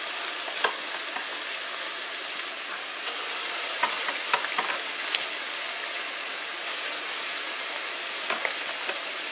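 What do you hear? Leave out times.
Vegetable pakoras (battered fritters) deep-frying in a pot of hot oil: a steady sizzle with frequent small pops and crackles.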